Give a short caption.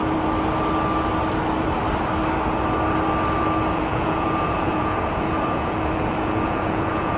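Jet airliner engines on landing approach: a steady roar with high, level whining tones.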